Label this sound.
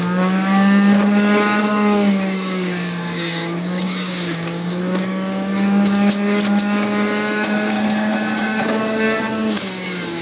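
juicer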